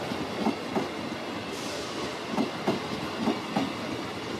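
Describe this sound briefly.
Venice Simplon Orient Express coaches rolling past on the rails, their wheels knocking over the rail joints in a steady clickety-clack.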